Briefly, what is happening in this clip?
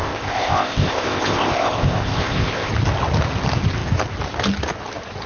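Wind buffeting the microphone as a low, uneven rumble.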